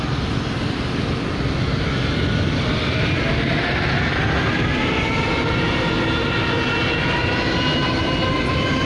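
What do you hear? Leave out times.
Airbus A321neo's turbofan engines running at taxi power, with a steady whine.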